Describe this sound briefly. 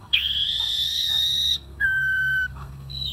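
Common iora in breeding condition singing.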